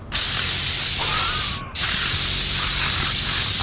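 Disinfectant being sprayed: long, steady hissing bursts with two short breaks, one about a third of a second in and one just before the two-second mark.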